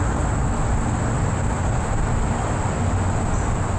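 Crickets trilling in one continuous high-pitched drone over a soft, even hiss of outdoor night ambience.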